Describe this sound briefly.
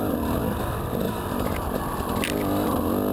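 Enduro dirt bike engine heard from on board while riding, its pitch rising and falling constantly as the throttle is opened and closed.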